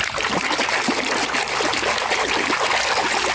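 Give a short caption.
A hand scrubbing and swishing in a basin of foamy, muddy wash water.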